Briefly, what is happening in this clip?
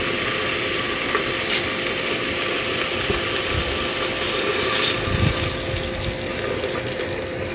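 Boiling water being poured from a pan into an aluminium pressure cooker over beef ribs and vegetables, splashing and bubbling.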